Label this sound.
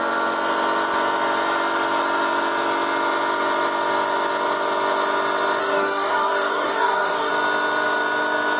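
lathe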